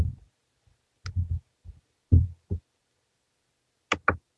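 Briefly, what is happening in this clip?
A few short, low thuds and knocks on a computer microphone.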